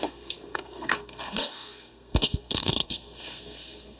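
Plastic clicks and knocks from a Roomba robot vacuum being handled off and back onto the floor during its cliff-sensor test, with a heavier knock about one and a half seconds in and a quick cluster of clicks near the three-second mark.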